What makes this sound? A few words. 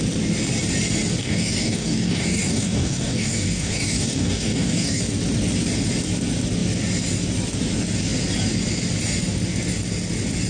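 welding arc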